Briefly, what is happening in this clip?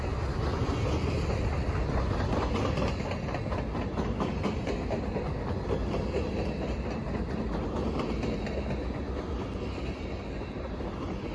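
Freight cars of a long mixed train, tank cars and covered hoppers, rolling past close by.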